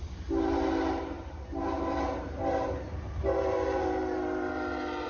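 CSX freight locomotive's Nathan K5HL five-chime air horn sounding the grade-crossing signal: long, long, short, long. The final long blast sags slightly in pitch as the locomotive passes, over the low rumble of the diesel engines and wheels.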